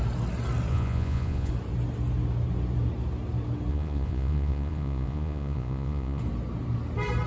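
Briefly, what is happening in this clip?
Steady low rumble of traffic and vehicle engines.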